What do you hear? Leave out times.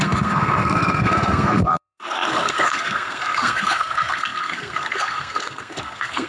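A small fishing boat's engine running steadily, a low rumble with a thin steady whine.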